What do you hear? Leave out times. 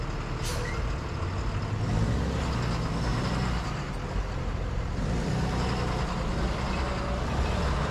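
Diesel engine of a box truck idling close by, a steady low hum.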